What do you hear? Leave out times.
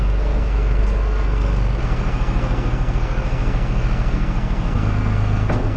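Tractor engine running steadily under load, driving a Trioliet Gigant 700 feed mixer through the PTO as it unloads mixed feed, heard from inside the tractor cab.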